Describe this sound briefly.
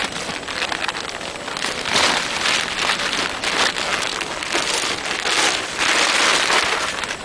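A plastic bag of peat moss crinkling and rustling as it is handled and emptied, in irregular bursts.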